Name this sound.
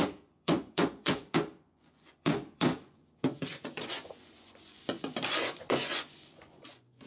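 body hammer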